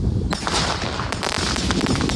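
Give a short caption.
Consumer aerial fireworks going off.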